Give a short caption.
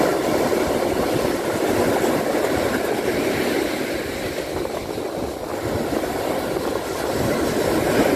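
Sea surf: small waves breaking and washing up a coarse-sand beach.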